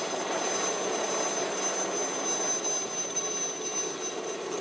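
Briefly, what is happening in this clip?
Light helicopter hovering overhead: steady turbine and rotor noise with a high steady whine.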